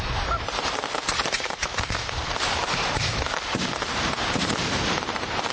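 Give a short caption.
A fireworks display: a dense, continuous crackle from crackling-effect fireworks, with deeper thuds now and then.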